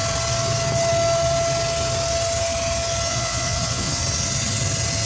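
Compressed-air spray gun hissing steadily as it sprays a clear gloss varnish top coat onto wooden window frames, with a thin steady whistle in the air flow.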